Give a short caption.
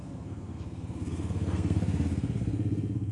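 Deep, fast-pulsing bass from a DJ speaker setup (Tiger Jali Plazma tops and bass cabinets driven by an Audiotone MT1602 amplifier) during a sound check.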